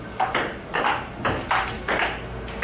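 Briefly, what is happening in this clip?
Table tennis rally.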